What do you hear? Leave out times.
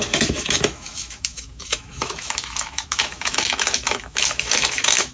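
Scrapbook die cuts and their clear plastic packets being handled on a tabletop: a run of irregular small clicks, taps and crinkles.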